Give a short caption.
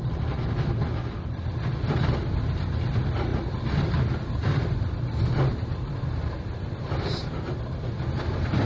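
Vehicle driving on a wet, slushy, rutted winter road, heard from inside the cabin: a steady low rumble of tyres and engine.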